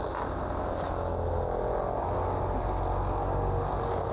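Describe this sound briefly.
Steady high-pitched insect chirring, like crickets, over a low steady hum.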